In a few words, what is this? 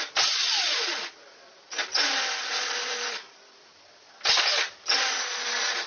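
power drill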